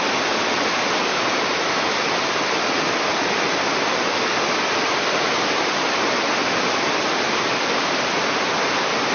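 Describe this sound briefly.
Steady rushing of Shirahige Falls, spring water pouring down the cliff into the river below.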